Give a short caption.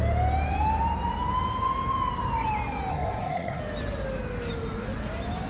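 A siren wailing slowly.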